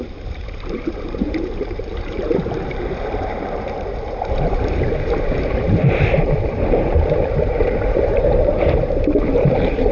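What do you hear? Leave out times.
Muffled underwater rushing and churning of ocean surge heard through a GoPro's waterproof housing while snorkeling over reef.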